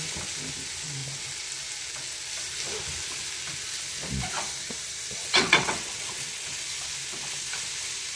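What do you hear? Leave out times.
Vegetables sizzling steadily as they stir-fry in olive oil in a frying pan. A utensil stirring them gives occasional short scrapes and knocks, with a louder pair late on.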